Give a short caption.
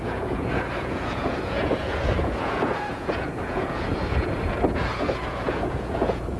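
Freight train passing: the wagon wheels clatter and knock irregularly over the rails, over a steady low rumble from the diesel locomotive approaching.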